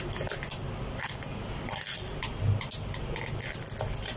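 Scissors snipping across the top of a foil trading-card booster pack, a series of short, sharp snips at irregular intervals, with the wrapper crinkling now and then.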